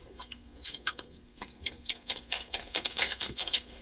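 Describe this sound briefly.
Small plastic clicks and taps from a lip oil tube and its cap being handled and opened.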